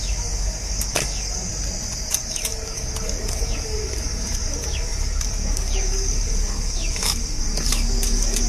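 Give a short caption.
Sharp clicks from pliers and wire work on a plastic switch board.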